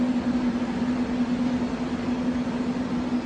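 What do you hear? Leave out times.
A steady drone: one low hum over an even rushing noise, unchanging throughout.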